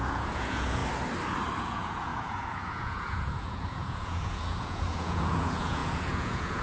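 Road traffic passing on the street alongside: a steady wash of car noise over an uneven low rumble, with a few louder bumps near the end.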